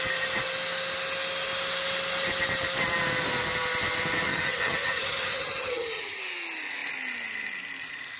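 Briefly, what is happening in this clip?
Angle grinder running steadily as its disc grinds down the mushroomed steel end of a seized lawn tractor transaxle axle.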